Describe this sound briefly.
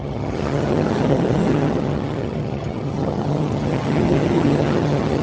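Sea waves breaking and surging against a rocky shore.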